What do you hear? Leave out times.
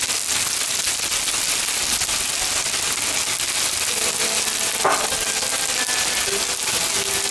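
Meat and julienned carrots sizzling in hot oil in a cast-iron kazan, at the meat-and-carrot frying stage of plov.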